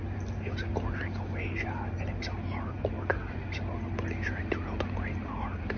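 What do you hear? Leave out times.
A man whispering close to the microphone, with a steady low hum underneath.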